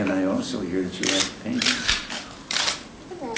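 Press photographers' camera shutters clicking several times in short bursts, the loudest near the end, under quiet talk.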